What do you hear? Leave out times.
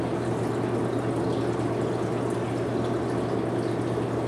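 Steady rush of water as a newly installed ice-machine water filter is flushed through to the drain, with a constant low hum underneath.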